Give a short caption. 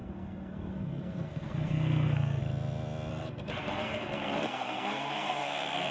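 Small moped and motorcycle engines riding past on a dirt track one after another, each growing louder as it approaches and fading as it goes by, in four distinct passes.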